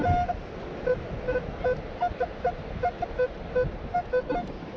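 Metal detector giving about a dozen short target beeps, mostly at one low tone with a few at a higher tone, as the coil passes over a buried target that reads high on the display. Steady surf and wind noise underneath.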